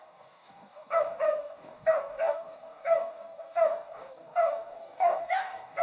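Hunting dog barking over and over during a wild boar chase, the bay of a dog on the boar's trail. The barks start about a second in and come two to three a second, faster toward the end.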